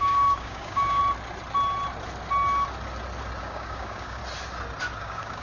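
2000 International 2574 dump truck backing up: its back-up alarm beeps four times, a little faster than once a second, over the steady low run of its Cummins diesel, and stops about two and a half seconds in. A brief hiss of air follows near the end.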